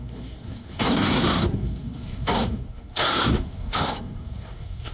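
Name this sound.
shovel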